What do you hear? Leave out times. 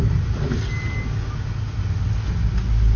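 A boat's engine running steadily with a low, even hum, heard from inside the hull.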